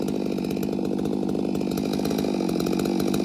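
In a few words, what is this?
chainsaw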